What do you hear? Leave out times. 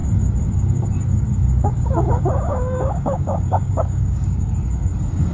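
Domestic hens clucking as they forage: scattered single clucks and short calls.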